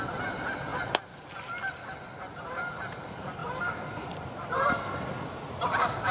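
Geese honking repeatedly, the calls coming thicker near the end. There is a single sharp click about a second in.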